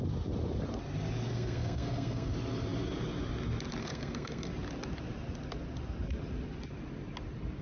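A motor vehicle's engine running by, a low steady hum that slowly fades. Scattered sharp clicks follow in the second half.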